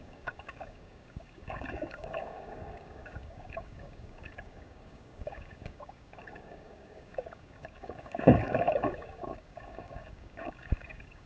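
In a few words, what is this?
water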